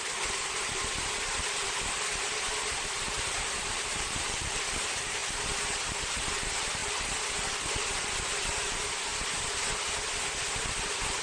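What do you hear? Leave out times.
Vertical high-speed film slitting-rewinding machine running steadily: a constant hiss of film winding onto the rolls over a steady motor hum.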